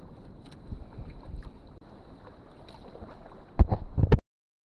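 Sea kayak being paddled: water swishing and splashing with the paddle strokes, with some wind on the microphone. A few loud knocks close together near the end, then the sound cuts off suddenly.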